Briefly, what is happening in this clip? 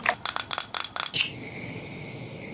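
Close-miked wet skincare sounds: bursts of crackly, squishy rubbing as makeup remover and foaming cleanser are worked over the face with the fingers.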